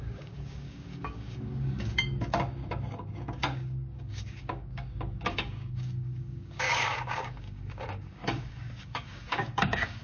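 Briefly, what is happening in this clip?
Irregular metallic clinks, scrapes and knocks of hand tools and a bolt being worked out of a van's front lower suspension arm.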